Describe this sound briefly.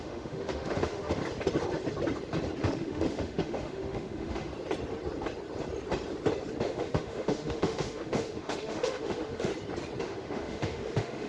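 Passenger express train running at speed, heard from an open coach door: steady wheel and rail rumble with clickety-clack over the joints.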